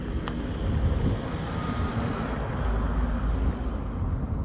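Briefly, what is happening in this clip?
A road vehicle passing.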